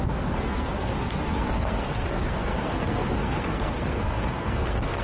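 Steady rain falling on wet pavement and puddles: an even hiss with scattered individual drop ticks.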